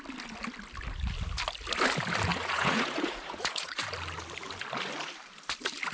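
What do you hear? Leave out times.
Kayak paddle strokes in calm water: the blades dip and pull with irregular splashes, and water drips and trickles off them between strokes.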